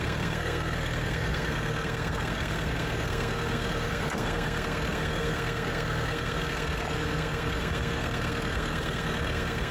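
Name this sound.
tractor engine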